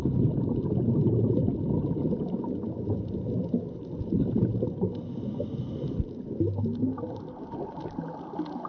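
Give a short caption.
Muffled underwater rumbling and gurgling of water moving around a GoPro camera while snorkeling.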